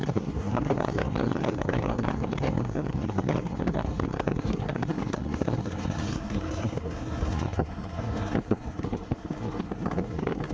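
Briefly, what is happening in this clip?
Aprilia Pegaso 650 Strada's single-cylinder engine running at road speed under heavy wind rush on the microphone.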